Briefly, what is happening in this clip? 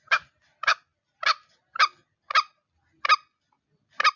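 Green junglefowl call used as a hunting lure.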